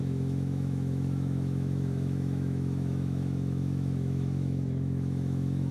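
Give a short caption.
Modified Mazda RX-7 FD's turbocharged 13B two-rotor rotary engine idling at a steady, even pitch.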